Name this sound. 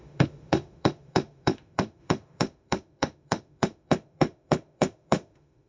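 hammer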